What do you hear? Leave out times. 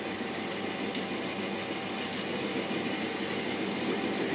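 Metal lathe running steadily.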